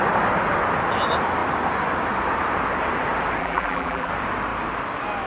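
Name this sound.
rushing noise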